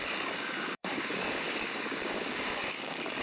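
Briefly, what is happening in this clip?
de Havilland Tiger Moth's Gipsy Major four-cylinder inverted in-line engine running steadily in flight, heard from the open cockpit together with the rush of the slipstream.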